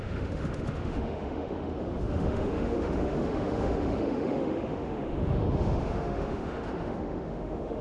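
Wind buffeting the camera's microphone over surf breaking on the beach: a steady, rushing rumble that swells and eases now and then.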